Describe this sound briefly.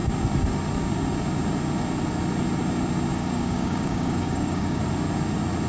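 Steady low hum of room tone.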